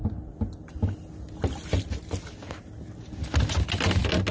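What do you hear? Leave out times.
A large sturgeon being lifted out of the river into an aluminum boat.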